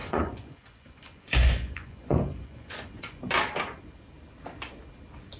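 Plastic Lego pieces being handled, with a scatter of small clicks and knocks; the loudest knock comes about one and a half seconds in, with a few softer ones after it.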